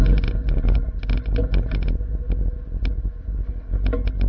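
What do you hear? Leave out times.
Truck driving over rutted dirt.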